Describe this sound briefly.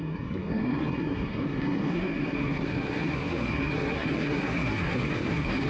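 Moskva-2020 metro train pulling into the station and slowing along the platform.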